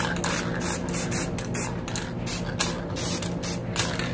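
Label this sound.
spray paint can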